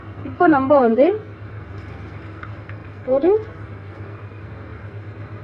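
A woman's voice speaking in two short phrases over steady low room noise with a faint hum.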